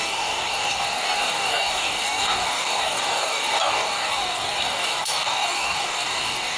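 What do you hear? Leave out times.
Thick dry-cured bacon sizzling and crackling in a frying pan on a camp stove, steady throughout.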